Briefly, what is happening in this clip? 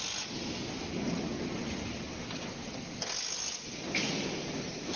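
Workshop noise of truck chassis assembly: irregular tool and metal clatter with repeated short bursts of hiss-like power-tool noise.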